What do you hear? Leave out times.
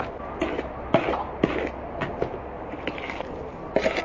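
Metal spoon clinking and scraping in a bowl while stirring a dry filling: irregular light knocks, several close together at times, over a steady background hum.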